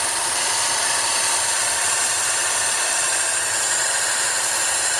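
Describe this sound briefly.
1967 Tsugami T-SPL chucker lathe cutting metal bar stock held in its three-jaw chuck, the tool throwing off long curled chips with a steady high-pitched hiss and whine.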